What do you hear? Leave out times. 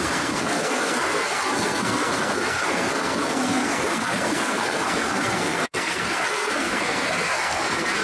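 Shallow stream running over rocks: a steady rushing and gurgling of water.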